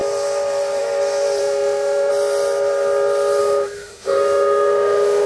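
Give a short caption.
Steam whistle of the U8 narrow-gauge steam locomotive sounding one long, loud blast, broken by a few short gaps, with steam hissing.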